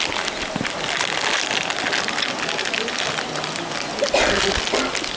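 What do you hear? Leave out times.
Irregular rustling and crackling close to the microphone, many small clicks coming in clusters, over faint outdoor ambience.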